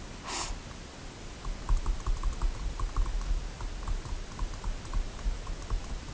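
Soft, irregular clicking and tapping of a stylus on a tablet screen as handwriting is written, over a low hum.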